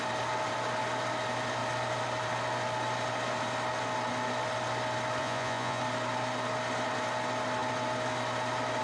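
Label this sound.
lathe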